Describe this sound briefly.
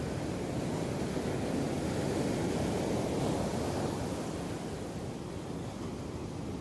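Ocean surf.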